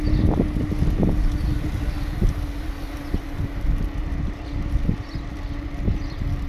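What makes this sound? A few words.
wind noise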